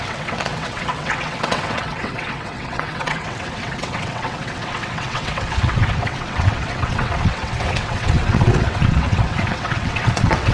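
Batter-coated pork pieces frying in hot oil in a skillet: a dense, steady crackling sizzle. A low rumble joins in from about halfway through.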